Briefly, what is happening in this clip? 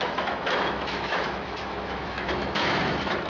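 Milk-can handle wire-forming machine running.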